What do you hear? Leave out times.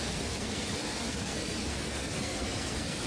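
Steady, even rush of a waterfall and river water running over rocks.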